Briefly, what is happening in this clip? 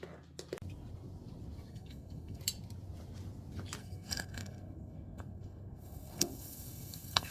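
Lobster tails sizzling on a hot grill grate, with sharp clicks and clinks of metal tongs against the grate as the tails are set down and moved.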